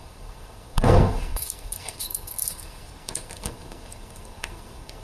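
A door shut firmly about a second in with one heavy thud, followed by about a second of keys jingling and a few small metallic clicks.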